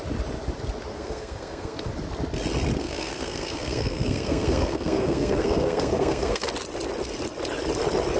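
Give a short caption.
Wind buffeting the microphone of a bicycle being ridden, with a steady rumble throughout.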